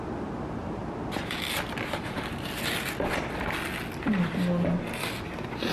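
Plastic food packaging crinkling and rustling in a run of short, crisp bursts, starting about a second in.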